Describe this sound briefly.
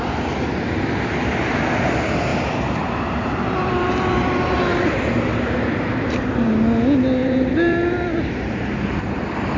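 Steady engine and tyre noise of a moving vehicle on a highway, heard from inside it.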